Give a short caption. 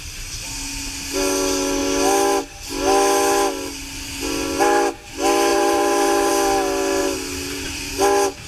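Steam locomotive whistle blown again and again, about fifteen short and long blasts of a several-note chord, some bending in pitch as they start or stop. Heard from inside the cab, over the steady hiss and low rumble of the running locomotive.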